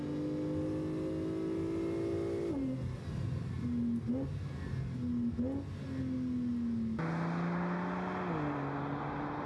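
Porsche 911 Targa 4 GTS's twin-turbo flat-six engine pulling through the gears: its pitch climbs steadily for about three seconds, then drops sharply at a shift. Two short rev blips follow as the pitch falls. Then a louder rush of road and wind noise comes in over a steady engine note that steps down once more near the end.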